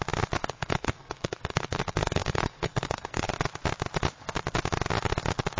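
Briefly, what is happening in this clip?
Snow Cone ground fountain firework spraying sparks with a steady hiss and crackle.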